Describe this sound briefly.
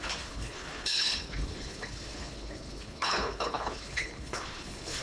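Cutlery scraping and clinking against a plate in a few short strokes, as a bite of quick bread is cut and taken.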